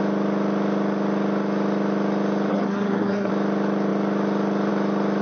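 Crossfire C3 12-inch subwoofer driven by a 45 Hz test tone. It makes a steady, buzzy low hum with many overtones while its air pressure drives a second subwoofer as a generator, powering a small AC motor.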